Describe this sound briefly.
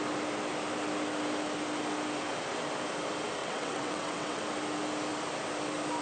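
Steady, loud machinery noise in a printing-plant pressroom: an even hiss and hum.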